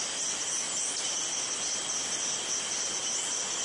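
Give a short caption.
Rainforest insect chorus: several insects trilling steadily at high pitch, one band pulsing rapidly, with scattered short high chirps that come in clusters.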